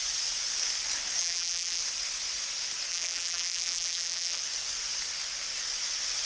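Pheasant meat, onions and celery frying in a pot with butter just added: a steady sizzle, with a faint tick or two.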